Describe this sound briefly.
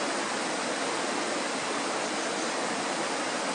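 Kirowa Woda, a Tatra mountain stream, rushing with a steady, even sound of flowing water that does not change.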